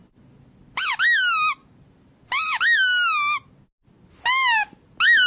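A series of high-pitched, whine-like calls from a TikTok trend sound meant to set off a dog's reaction. There are four separate calls, each rising then dropping in pitch, and the last one near the end is held long and steady.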